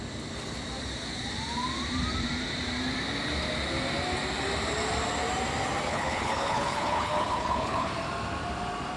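London Underground S7 Stock train pulling away and accelerating, its traction motors giving several whines that climb steadily in pitch over the running rumble of the wheels.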